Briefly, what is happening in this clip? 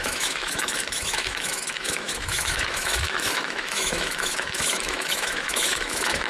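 Bicycle coasting on a gravel logging road: the rear hub's freewheel ticks in a fast, steady run of clicks while the tyres crunch over the gravel.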